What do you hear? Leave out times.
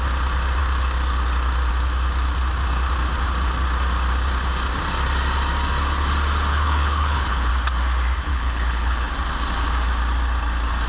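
Go-kart engine running steadily at racing speed, heard on board the kart, with a strong, constant low rumble.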